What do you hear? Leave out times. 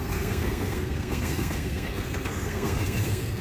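Norfolk Southern freight train cars rolling past at close range: a loud, steady rumble of steel wheels on rail, with a clickety-clack over the rail joints.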